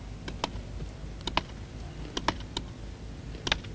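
Hammers striking rock: sharp, irregular clicks, often in close pairs, roughly one or two a second.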